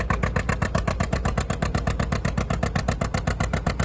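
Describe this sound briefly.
The two-cylinder engine of a 1959 John Deere 630 tractor is working under full load while pulling a weight-transfer sled, popping in an even, rhythmic beat.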